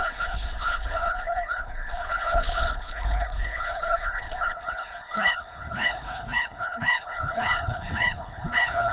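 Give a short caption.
Snow geese calling: a constant chorus of many overlapping high, yelping honks, with a few low thuds.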